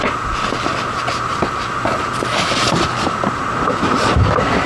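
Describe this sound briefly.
Paper instruction sheets rustling and crackling as they are handled and their pages turned, in irregular short crackles, over a faint steady hum.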